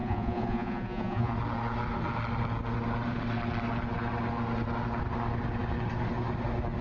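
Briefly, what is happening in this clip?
Rescue helicopter hovering low over the sea, its rotor and turbine engines running with a steady, unbroken drone made up of several fixed tones.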